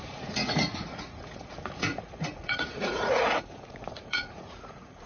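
A perforated metal ladle stirring thick chicken curry in a large metal pot, scraping through the gravy and clinking sharply against the pot a few times. Crickets chirp steadily in the background.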